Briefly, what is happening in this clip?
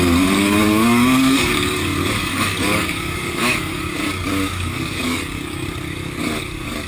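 Dirt bike engine running at speed, its pitch rising and falling with the throttle, heard from on the bike.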